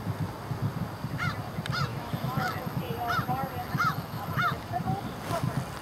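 A bird calling in a run of about six honking calls, roughly two a second, each rising and falling in pitch, with a fainter wavering call beneath them.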